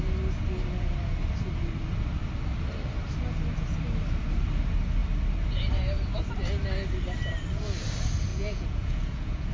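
Steady low rumble of a double-decker bus's engine and road noise heard from the upper deck while it drives along, with indistinct voices of passengers talking. A short hiss of air about seven and a half seconds in.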